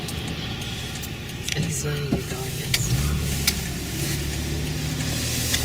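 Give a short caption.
Car cabin noise while driving: a steady low engine and road rumble, with a few light clicks and rattles inside the car.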